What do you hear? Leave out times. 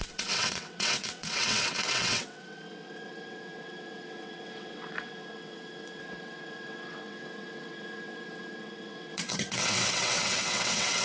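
Wire-feed arc welding on steel.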